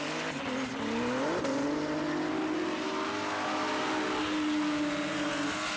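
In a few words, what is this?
drift car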